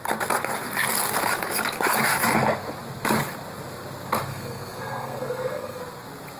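Cardboard perfume box handled and opened, its flaps and packing rustling and scraping for about three and a half seconds, followed by two sharp clicks about a second apart.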